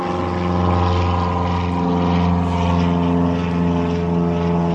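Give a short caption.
Airplane passing.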